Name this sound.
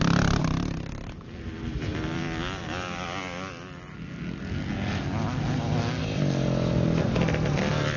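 motorcycle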